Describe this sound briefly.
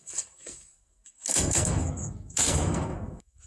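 Wooden mallet striking a timber door frame to knock its joints together.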